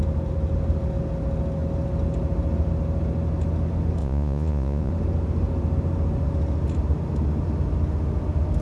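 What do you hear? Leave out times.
Old Mitsubishi Debonair driving at a steady pace: a constant low rumble of engine and road.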